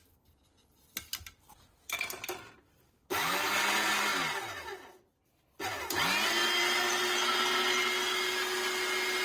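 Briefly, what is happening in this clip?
Electric meat grinder mincing tomatoes. After a few clicks of handling.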